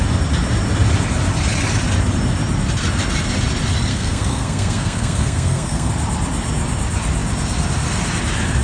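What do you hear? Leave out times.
Double-stack intermodal well cars rolling past over a road crossing: a steady low rumble of steel wheels on rail.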